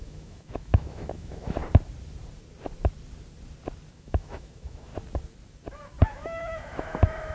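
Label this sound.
handling noise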